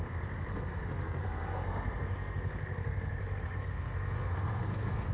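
Motorcycle engine running as the bike rides along at a steady pace, with wind and road noise over the microphone. The engine note grows a little louder around four and a half seconds in.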